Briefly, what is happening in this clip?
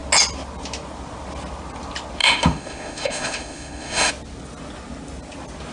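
Handling noises: a few short clicks and knocks as a plastic jar of wound cream and a syringe are handled on a countertop.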